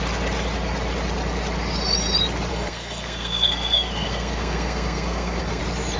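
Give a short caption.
Tractor engine running steadily, a low drone.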